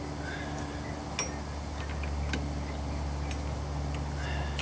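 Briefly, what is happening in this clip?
Metal tools clinking as a three-jaw hub puller is fitted to a splined wire-wheel hub: a few separate clinks.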